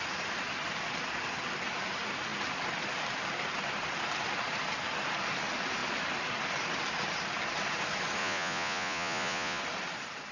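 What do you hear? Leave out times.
Märklin HO model freight train rolling on metal track.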